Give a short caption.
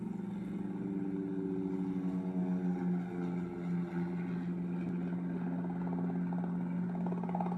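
Robinson R22 helicopter hovering and turning in place, its four-cylinder Lycoming piston engine and rotor running steadily with a rapid beat from the blades.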